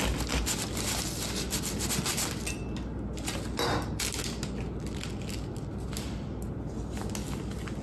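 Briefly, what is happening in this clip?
Parchment paper crinkling and rustling as it is handled around a Dutch oven.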